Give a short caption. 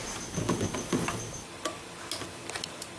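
Sparse, irregular light clicks and taps from handling a perfboard and small parts in a board holder.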